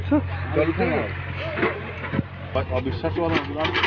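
People talking over the steady low drone of a Hyundai hydraulic excavator's diesel engine running.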